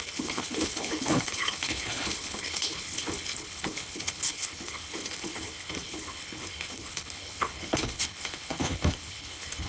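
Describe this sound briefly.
Sliced onions sizzling steadily in a hot oiled nonstick frying pan, stirred with a wooden spatula that scrapes and knocks against the pan now and then.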